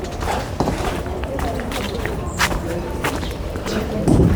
Bergfriedstraße, Berlin, Germany - Backyard reverb – so much that sirens becomes continuous
A walk recording through the Hinterhof on the map, voice reverberate in the tunnel under the apartment blocks. A robin sings - good to hear they've started again after their summer/early autumn break. The acoustics in here are so strong that sirens sounds merge into a continuous tone.